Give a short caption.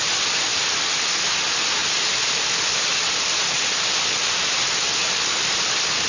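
Heavy rain mixed with small hail pouring down onto wet pavement, a loud, steady rush that does not let up.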